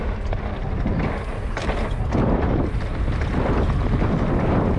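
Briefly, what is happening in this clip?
Wind buffeting a rider-mounted camera's microphone as a downhill mountain bike runs fast down a dry dirt trail, with a constant low rumble from the tyres on dirt and scattered knocks and rattles from the bike over bumps.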